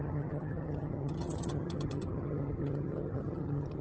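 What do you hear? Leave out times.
A small fishing boat's motor running steadily with a low rumble and hum.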